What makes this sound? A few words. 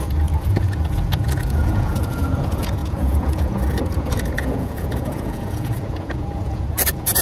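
aerosol spray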